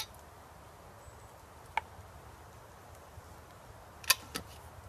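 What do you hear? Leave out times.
Glass jar and its screw lid handled and set down on a wooden plank table: a few sharp clicks and knocks.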